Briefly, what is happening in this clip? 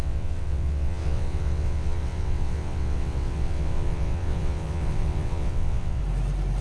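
Semi truck's engine and road noise heard inside the cab while driving: a steady, loud low rumble.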